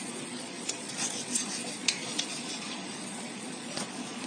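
Kitchen knife slicing okra pods lengthwise into strips, the blade giving a few light, irregular clicks against a hard countertop over a steady low background hum.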